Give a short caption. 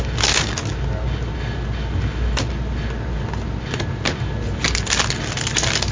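Foil wrapper of a Topps Chrome Cosmic trading-card pack crinkling in the hands and being torn open.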